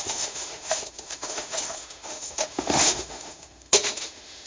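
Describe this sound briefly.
New 6-inch sheet-metal automatic vent damper (Field Controls GVD-6PL) being lifted out of its cardboard box and handled: irregular metallic clanks and knocks with cardboard rustling.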